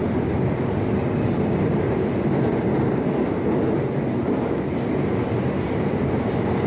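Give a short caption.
Moscow metro train of the Moskva-2020 type running through a tunnel, heard from inside the car: a steady, loud rumble of wheels on rail and running gear, swelling now and then.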